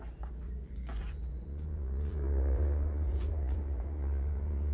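A low rumble that grows louder over the first three seconds, with a few light clicks in the first second or so.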